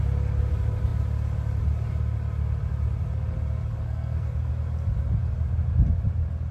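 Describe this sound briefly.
The engine of a JCT BS400 boom-sprayer rig runs steadily as the machine drives along, with one brief knock late on.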